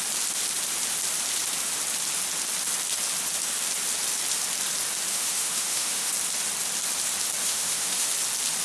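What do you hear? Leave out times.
Gentle rain falling steadily: an even hiss with faint scattered patter of drops.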